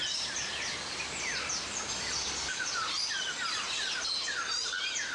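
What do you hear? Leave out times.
A dense chorus of many birds chirping and calling at once.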